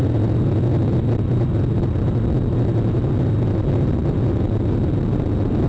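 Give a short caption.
Steady, loud rain and wind noise on an outdoor webcam microphone, with a constant low rumble underneath.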